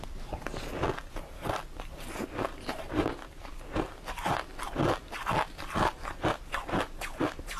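Crushed ice being chewed close to the microphone: an irregular run of crisp crunches, a few a second, as a spoonful of coarse purple ice is bitten and broken up.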